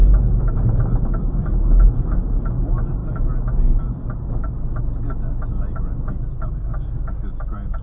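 Lorry diesel engine heard from inside the cab, running with a low drone that drops off about halfway through. Over it a turn-signal indicator ticks steadily, about three clicks a second.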